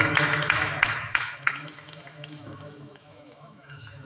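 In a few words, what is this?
table tennis ball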